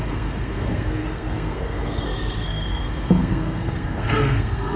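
A steady low rumble with a brief rustle-like noise about four and a half seconds in.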